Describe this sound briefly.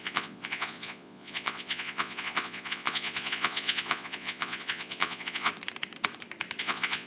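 Typing on a QK65 R1 aluminium mechanical keyboard in a clack build: lubed Jwick Black linear switches on an FR4 plate with gasket socks, no PE foam, lubed Owlab stabilizers.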